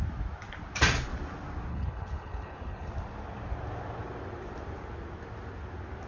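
Low rumbling noise on a phone's microphone, with one sharp knock about half a second in that stands out as the loudest sound.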